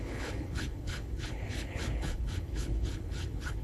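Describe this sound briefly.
Suppressor being unscrewed by hand from a rifle's 1/2x28 threaded barrel.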